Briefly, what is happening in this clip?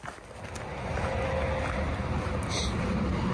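Low, steady rumble of a motor vehicle's engine and tyres on a road.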